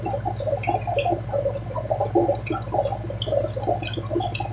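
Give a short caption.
Aquarium water bubbling and gurgling steadily over the low, steady hum of a pump.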